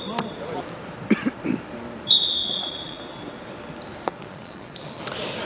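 Futsal ball kicks and bounces on a hard indoor court, a few sharp knocks, with players' voices echoing in the sports hall. About two seconds in, a steady high whistle sounds for about a second.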